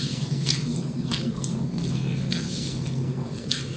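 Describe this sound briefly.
Close-up eating noises of children eating rice and side dishes by hand: wet chewing, lip smacking and soft squishes, coming as irregular short clicks.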